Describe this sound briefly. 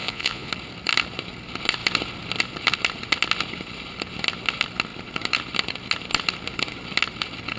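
Ground fountain fireworks spraying sparks, with a dense, irregular crackle throughout.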